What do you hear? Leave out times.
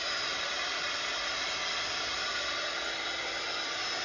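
Craft heat gun blowing steadily, drying freshly inked ribbons.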